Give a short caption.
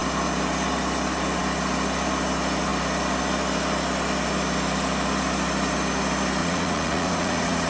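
Wood-Mizer LT40 portable band sawmill running, a steady unchanging machine drone.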